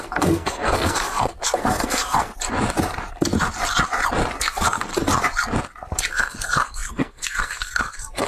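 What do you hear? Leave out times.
Close-miked crunching and chewing of moist granular 'buckwheat' ice eaten by the spoonful: a dense, irregular crackle of ice grains breaking between the teeth, with the spoon scooping and scraping in the bowl between bites.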